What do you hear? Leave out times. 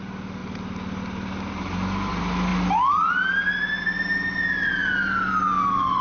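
Fire engine leaving on an emergency call: its engine runs loudly.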